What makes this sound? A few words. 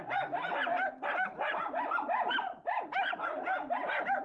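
dog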